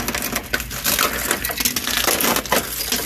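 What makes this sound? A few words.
rusted sheet metal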